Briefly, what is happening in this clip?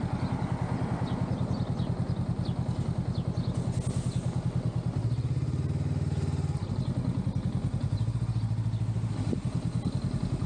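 Honda Rebel 500's parallel-twin engine running at low speed in stop-and-go city traffic, its note shifting a few times as the throttle changes.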